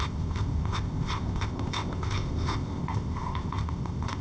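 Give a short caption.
Irregular small clicks and scrapes of a screwdriver and pick tool prying at the plastic housing and clips of a Porsche Boxster instrument cluster, with a few sharper snaps.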